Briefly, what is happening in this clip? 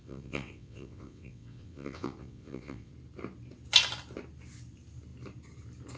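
Close-up chewing and crunching of roasted habanero honey peanuts.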